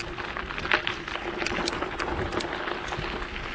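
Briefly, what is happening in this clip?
Bicycle tyres rolling over a gravel road: a steady crackle with scattered sharp ticks of loose stones, over a faint steady hum.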